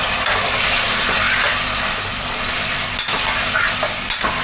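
Tomatoes, onions and dry spices sizzling in hot oil in a stainless steel pressure cooker, a steady frying hiss with a few sharp clicks.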